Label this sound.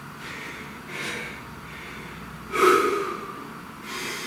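breathing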